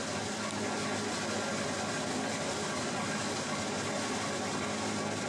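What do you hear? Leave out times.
Steady running noise of a water-wheel-driven sawmill's drive and belt machinery, an even rush with a low hum.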